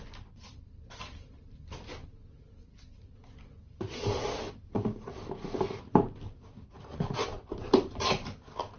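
Hands handling an air pistol and its plastic-wrapped cardboard box, making scattered rubbing and rustling sounds with light knocks. The loudest is a rub about three and a half seconds in, followed by a quick run of short knocks and rubs.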